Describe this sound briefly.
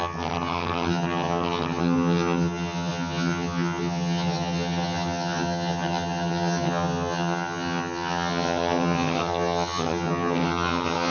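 Off-road rock bouncer buggy's engine revving hard, its pitch rising and falling again and again as the throttle is worked on and off.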